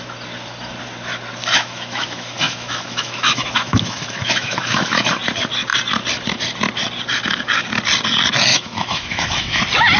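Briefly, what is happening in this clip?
Staffordshire bull terrier panting hard, worn out from play. Scattered sharp clicks and knocks run through it.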